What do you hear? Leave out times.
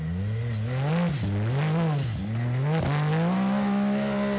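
Race UTV's engine revving up and down again and again as it works over the dirt course.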